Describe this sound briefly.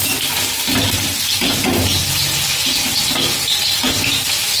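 Okra sizzling in hot mustard oil in a kadhai.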